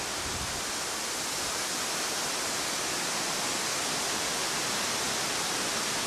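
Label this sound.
ambient noise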